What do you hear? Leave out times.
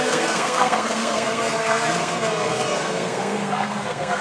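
A pack of autocross cars racing on a dirt track. Several engines rev and change pitch over one another, with tyre and gravel noise underneath.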